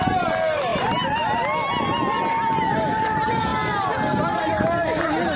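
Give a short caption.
A crowd of many people shouting and yelling over one another with no let-up, too jumbled for single words to come through.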